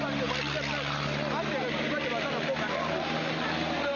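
Outdoor voices and chatter over a steady engine hum from a vehicle running close by; the hum fades out in the last second.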